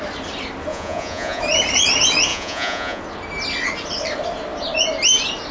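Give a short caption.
Small songbirds chirping and twittering in short quick calls.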